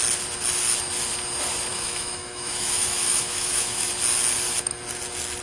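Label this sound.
electric arc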